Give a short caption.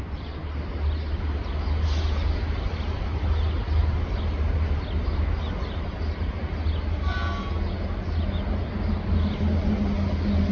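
Diesel locomotive's engine running with a deep steady rumble that grows louder, as the train draws nearer.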